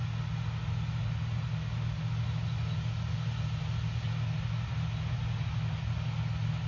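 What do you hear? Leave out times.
John Deere combine harvester running steadily while harvesting barley: an even, low engine hum with no change in pace.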